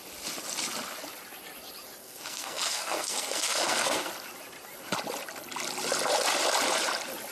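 Water splashing as a hooked snakehead thrashes at the surface while being reeled in, in two bouts about two and five seconds in.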